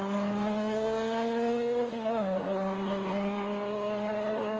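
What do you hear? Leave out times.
Race car engine running at high revs on a slalom hill climb, its pitch dropping and climbing again several times as the car brakes and accelerates through the corners.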